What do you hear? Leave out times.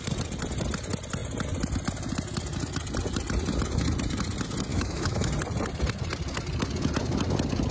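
A veteran single-cylinder air-cooled motorcycle engine idling.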